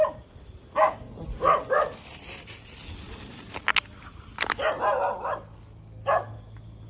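A dog barking in short bursts, about seven times, some of them higher yips.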